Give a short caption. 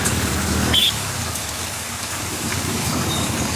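Steady outdoor hiss with birds chirping briefly and repeatedly over it, and a low hum underneath.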